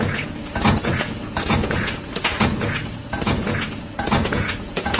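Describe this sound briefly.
Automatic 20 mm round steel bar cutting machine running its cycle.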